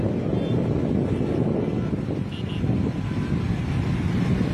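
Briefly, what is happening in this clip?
Small motorcycle engines running at road speed with steady road and wind noise, broken by a few short high toots.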